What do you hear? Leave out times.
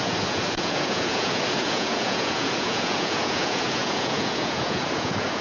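Steady, even outdoor background hiss with no distinct sounds in it.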